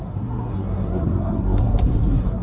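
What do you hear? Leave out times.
Car driving on a narrow, rough country road, heard inside the cabin: a steady engine and tyre rumble.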